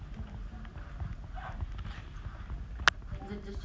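Classroom background: faint murmured voices and scattered light knocks and taps, with one sharp click about three seconds in.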